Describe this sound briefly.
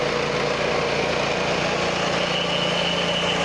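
Corn grinding mill running steadily, grinding dried corn kernels into grits with a continuous machine hum.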